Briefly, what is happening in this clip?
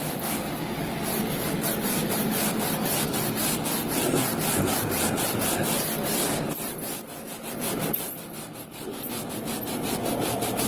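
Hand scrub brush scrubbed rapidly back and forth on carpet pile, agitating a sprayed-on rust-removing chemical into the stain: a steady run of quick scrubbing strokes with a couple of brief pauses.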